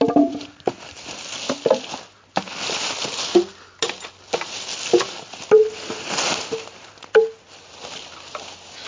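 Hatchet striking felled eucalyptus logs: about seven irregularly spaced sharp knocks, each with a brief hollow woody ring, over the rustle of dry leaves and bark being trodden and moved.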